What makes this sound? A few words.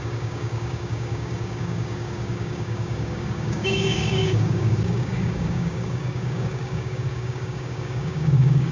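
traffic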